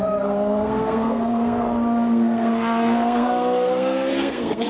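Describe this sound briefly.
1986 Osella Formula One car's Alfa Romeo twin-turbo V8 accelerating at full throttle.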